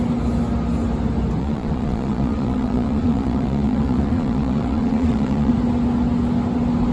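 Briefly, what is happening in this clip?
A fan or blower running with a steady hum over an even rush of air.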